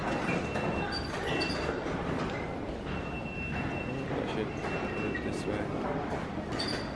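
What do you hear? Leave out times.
Busy London Underground station ambience: a steady, dense rumble with voices, and a thin high tone that sounds and stops several times.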